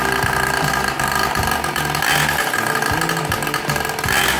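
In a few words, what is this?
motorcycle engine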